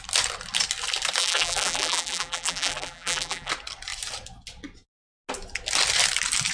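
Trading card pack wrapper being torn open and the cards inside handled: a dense run of crinkles, rustles and small clicks. The sound cuts out completely for about half a second a little past the middle.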